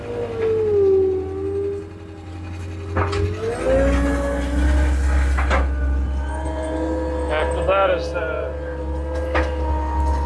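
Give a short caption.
Cat skid steer's diesel engine running.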